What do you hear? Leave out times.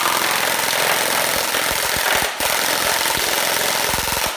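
Jinming Gen 9 gel blaster with a CNC gearbox, run on an 11.1 V battery, firing full-auto.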